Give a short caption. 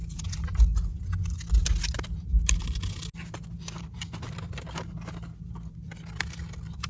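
Scattered faint clicks and small taps of a precision screwdriver working the screws and metal shielding inside an open iBook G3 laptop case, over a low steady hum.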